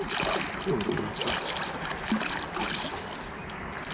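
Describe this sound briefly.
A hooked carp splashing at the water's surface as it is played close in, with small irregular splashes and water sounds.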